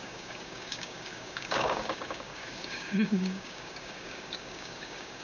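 A person chewing pizza with the mouth closed: a short burst of wet mouth noise about one and a half seconds in, then a brief low hum from the throat about a second later.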